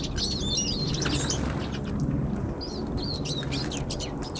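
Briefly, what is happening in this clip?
A mixed flock of small finches and tits at a seed feeder, chirping and calling in many short, high notes that overlap throughout, over a faint low steady hum.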